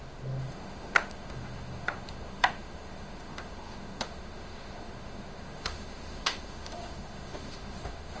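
Scattered small plastic clicks and ticks from the moulded plastic case of a G-scan3 scan tool being gripped and flexed by hand while its housing is pried apart; about seven clicks over ten seconds, with a cluster near the end.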